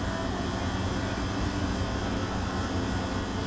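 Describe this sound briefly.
Steady, loud, low mechanical drone, like a fan or motor running, with no distinct knocks or breaks.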